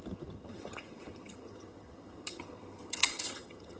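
Biting and chewing a crisp hard corn taco shell: a few sharp crunches between quieter chewing, the loudest a little past three seconds in.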